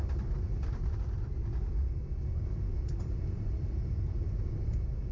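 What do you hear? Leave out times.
Steady low rumble inside the cabin of a Boeing 767-300ER rolling along the runway after landing, its Rolls-Royce engines at low power.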